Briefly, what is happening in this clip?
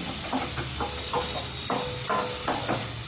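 Chopped onions sizzling with a steady hiss as they dry-fry in a stainless steel pan with no oil, while a spatula stirs them, scraping and knocking against the pan at irregular strokes.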